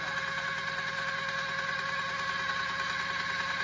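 Small portable core drilling rig running steadily, its electric motor turning the drill rod as it bores into the ground: a steady whine over a fast, even pulsing.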